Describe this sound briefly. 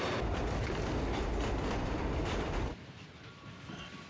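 Subway train rushing past in a tunnel.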